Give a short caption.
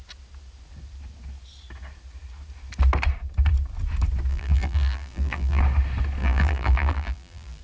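A few light clicks.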